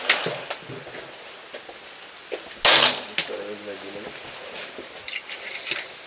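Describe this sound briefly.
Hammerli Xesse Sport .22 LR semi-automatic pistol firing five single shots, each with a short echoing tail.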